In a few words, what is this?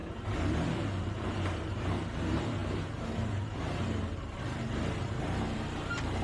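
motorcycle engine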